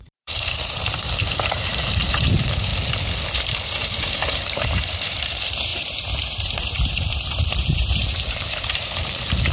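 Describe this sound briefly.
Fish deep-frying in a large pot of hot oil over a wood fire.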